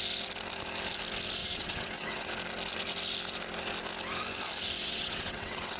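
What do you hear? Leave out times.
Backpack brush cutter's engine running at a steady set throttle, its nylon trimmer line cutting grass.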